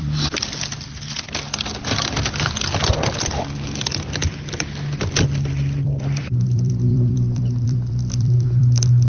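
Bundle of dry twigs catching fire over hot coals, crackling with many sharp snaps and pops. A steady low hum runs underneath and grows louder about six seconds in.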